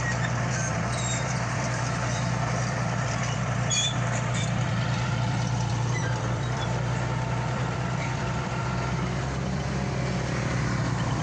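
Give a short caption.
Komatsu crawler bulldozer's diesel engine running steadily close by.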